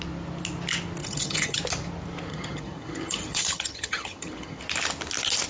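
Clear plastic shrink wrap crinkling and tearing as it is peeled by hand off a roll of washi tape. It comes in irregular clusters of short crackles, loudest near the end.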